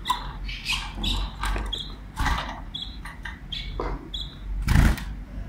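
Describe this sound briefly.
Domestic canaries chirping: short, high calls repeated many times.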